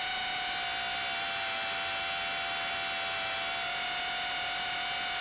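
Brushless motors and 3-inch props of a small FPV quadcopter whining steadily in flight, heard from the onboard camera over a hiss of prop wash. The pitch sags slightly in the middle and climbs back near the end as the throttle eases and picks up again.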